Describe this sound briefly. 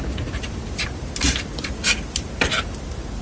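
A CD being pressed onto the hub of a plastic jewel case and the case being handled: a series of sharp plastic clicks and taps. Several times later comes the soft scraping rustle of the paper booklet or inlay sliding against the case.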